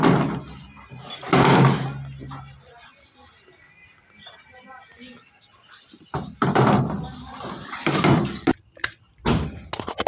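Crickets chirping in a steady, unbroken high trill, with short bursts of people's voices and a few knocks of handling breaking in, most of them in the second half.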